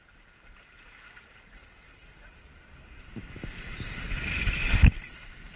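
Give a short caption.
Water rushing under an inflatable tube as it slides down a water slide.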